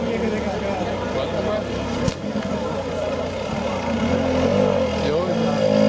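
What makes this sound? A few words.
dirt bike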